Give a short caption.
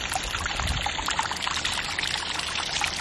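Water pouring and trickling steadily, with a few light knocks.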